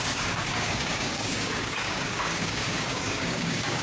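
Scalextric slot cars running on the track: a steady whirr of their small electric motors with the rolling rattle of the cars in the slots.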